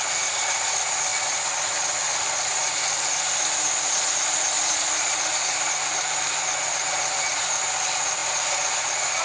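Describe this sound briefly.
Sawmill band saw running and ripping lengthwise through a log: a loud, steady whine with a bright high hiss.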